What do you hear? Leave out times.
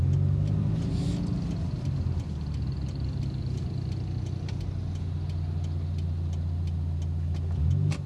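Subaru WRX's turbocharged flat-four engine and exhaust heard from inside the cabin while driving. The engine note rises repeatedly under acceleration and drops back at each gear change. The exhaust is fitted with silencer inserts, so it stays subdued rather than booming.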